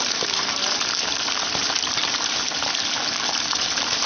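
Whole tilapia frying in hot oil in a pan over high heat: a steady sizzle with a dense crackle of popping bubbles.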